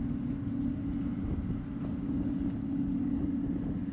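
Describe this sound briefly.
A boat's engine running steadily while the boat moves on the river, a continuous low drone.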